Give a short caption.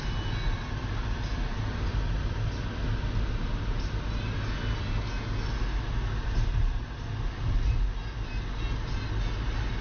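A car driving up a mountain highway, heard from inside: a steady low rumble of engine and tyre noise, with the engine climbing under load.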